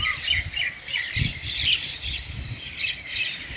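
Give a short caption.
Many small birds chirping together in a faint, busy evening chorus, with a few separate short calls among them.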